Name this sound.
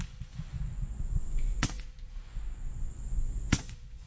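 air rifle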